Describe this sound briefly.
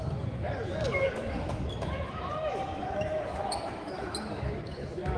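Basketball game on a hardwood gym court: the ball bouncing repeatedly, sneakers squeaking, and indistinct voices of players and spectators calling out, all echoing in a large hall.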